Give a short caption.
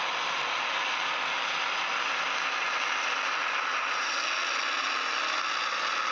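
Bachmann sound decoder's recorded Class 55 Deltic diesel engine sound, played through a bass reflex speaker in an OO gauge model locomotive's fuel tank as the model pulls its train away, together with the rattle of the model train running on the track.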